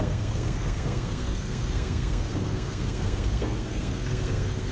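Muddy floodwater rushing in a fast torrent: a loud, steady rushing noise.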